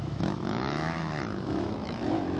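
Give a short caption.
Motocross bike engine heard onboard, revving up and falling back again and again as it is ridden round a dirt track.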